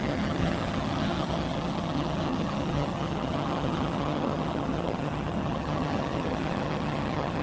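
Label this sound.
rushing water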